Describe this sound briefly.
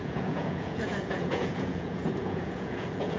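Running noise inside a Taiwan Railways local train carriage at speed: a steady rumble of the wheels on the track.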